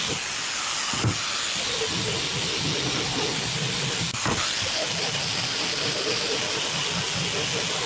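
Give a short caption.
An angle grinder with a sanding disc running steadily as it sands down pine boards.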